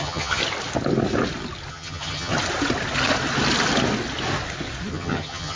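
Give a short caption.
Sea water sloshing around a small foam boat and a concrete pillar, with wind buffeting the microphone. Scattered knocks, clicks and scrapes come from hand work on the pillar's shell-crusted surface at the waterline.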